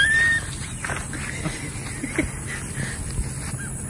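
A short, high animal call about a quarter second in, rising and then holding, followed by a few faint short chirps.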